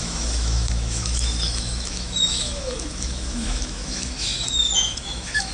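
A few faint, short whimpers and squeaks from a month-old Yorkshire terrier puppy held in hands, over the low rumble of handling close to the microphone. A sharp click comes about a second in.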